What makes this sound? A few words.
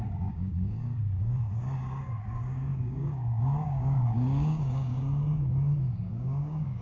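car engine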